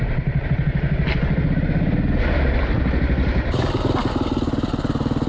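Husqvarna 310 TE dirt bike's single-cylinder engine running while the bike is ridden, a fast even firing pulse; the sound changes and gets brighter about three and a half seconds in.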